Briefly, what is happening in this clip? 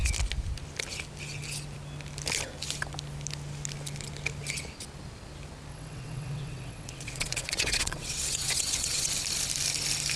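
A spinning reel being handled: scattered small clicks and rattles.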